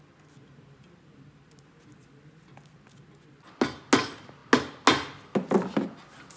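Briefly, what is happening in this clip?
Cobbler's hammer striking a leather sole laid over an iron shoe last.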